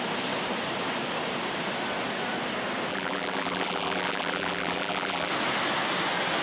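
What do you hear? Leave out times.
Waterfall and river water rushing, a steady dense roar.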